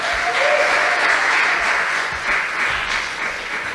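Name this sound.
applause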